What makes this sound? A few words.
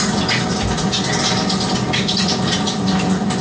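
water tap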